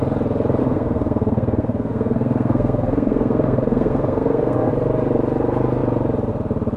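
Off-road vehicle's engine running steadily on a trail, holding an even pitch without revving up or down.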